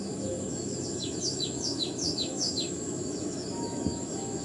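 A small bird chirping: a quick run of short, high, falling chirps, about three a second, over a steady open-air background hiss.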